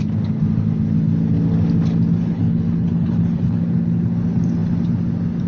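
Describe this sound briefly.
Engine hum and road noise of a moving vehicle heard from inside its cabin.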